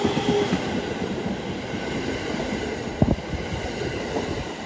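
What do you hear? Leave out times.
JR East 701 series electric train running through the station, its wheels clacking over the rail joints.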